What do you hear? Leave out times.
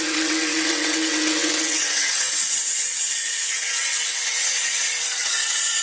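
Angle grinder with a thin cut-off disc cutting through welds in thin steel square tubing, the motor's pitch shifting as the disc cuts.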